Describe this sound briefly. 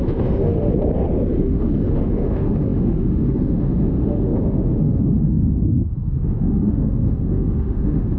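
Wind rushing over an action camera's microphone in tandem paraglider flight: loud, steady buffeting that keeps up throughout.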